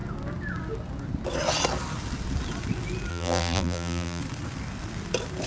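Metal spatula stirring lemon rice in a metal pan to mix in the lemon juice, with three rough scraping strokes at about one and a half, three and a half and five seconds in.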